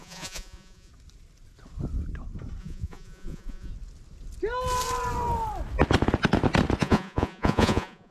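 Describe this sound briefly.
Flock of sandhill cranes calling overhead, their rolling, rattling calls repeated again and again over the low rumble of wind on the microphone.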